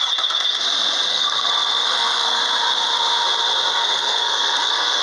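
Volkswagen Touareg 3.6 VR6 (CMTA) engine idling, heard close over the open engine bay: a steady, even, hissing whir that comes in a moment after the start.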